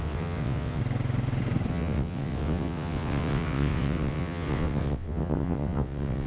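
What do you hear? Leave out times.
Small motorcycle engine running steadily, with wind buffeting the microphone.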